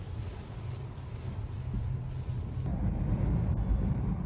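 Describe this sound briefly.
A car driving on a wet road.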